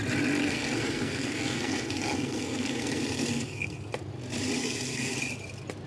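Electric ice shaver's motor running as its blade shaves a block of ice into a cup. It runs in two stretches, a longer one and then a shorter one after a brief dip.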